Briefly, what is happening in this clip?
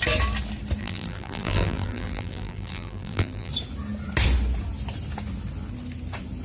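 Large chopping knife hacking raw mutton on a wooden block.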